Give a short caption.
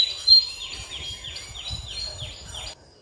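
Fantail flycatcher singing.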